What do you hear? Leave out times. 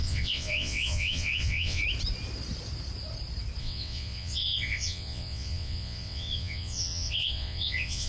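Small birds chirping, with short calls and quick trills in bursts, over a steady high insect drone. A few scattered soft knocks.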